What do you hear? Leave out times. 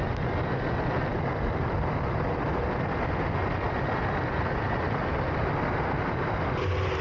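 Racing sidecar outfit's engine running continuously at speed, its pitch slowly rising and falling, under a dense, steady rush of noise.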